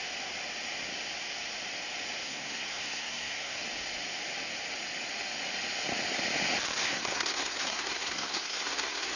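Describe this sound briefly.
Röder Dämonenfeuer ground fountain (volcano) spraying sparks with a steady, dense hiss.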